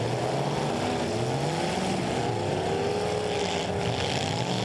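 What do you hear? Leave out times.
Demolition derby car engines revving hard, several at once, their pitch climbing and dropping again and again as the cars accelerate and back off.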